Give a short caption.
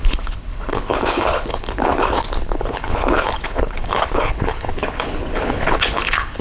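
Close-miked chewing and crunching of crisp stir-fried squid tentacles, in irregular crunches.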